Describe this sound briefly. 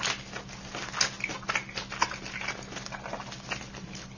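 Close-miked pizza eating.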